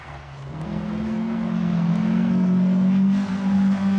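Two-wheel-drive rally car's engine held at high revs as the car approaches and passes, getting louder over the first few seconds, with one short dip in the engine note about three and a half seconds in.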